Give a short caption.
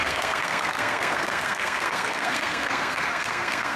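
Applause.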